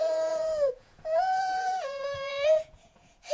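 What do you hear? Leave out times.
A baby crying.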